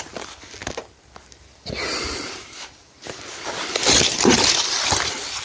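Leaves and twigs of potted currant bushes rustling and crackling as they brush against the camera, with irregular crackles that are loudest about three and a half to four and a half seconds in.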